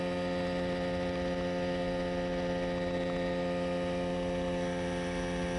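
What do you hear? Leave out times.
Mosquito Air ultralight helicopter's engine and rotor running steadily in flight, heard from on board as an even hum of several layered tones over a low rumble.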